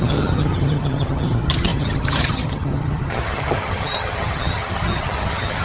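A low, steady outdoor rumble of river water and wind on the microphone, with a few short handling knocks about two seconds in.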